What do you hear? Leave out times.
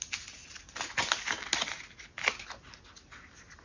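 Small plastic bags of diamond painting drills crinkling and rustling as they are handled and pushed into a box, with scattered light clicks.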